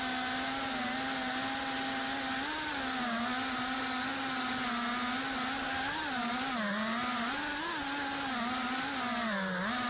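FPV quadcopter's motors and propellers whining loudly over a strong hiss, the pitch wavering up and down with the throttle.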